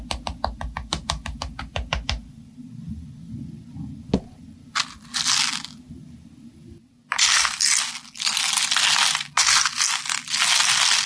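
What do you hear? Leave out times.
Small hard candy-coated chocolates clattering and rattling against each other and a plastic toy tub as doll figures and a toy boat are pushed into them, in several bursts of dense clicking.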